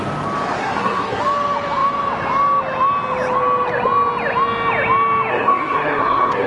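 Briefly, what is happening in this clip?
Fire truck sirens. First a slow wail over a diesel engine.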